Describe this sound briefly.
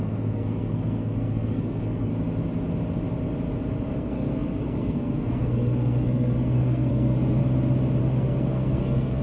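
Car driving, heard from inside the cabin: a steady engine hum with road and tyre noise.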